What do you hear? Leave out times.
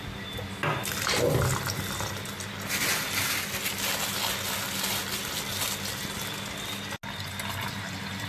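Water splashing and sloshing as jasmine rice is washed in a pot by hand.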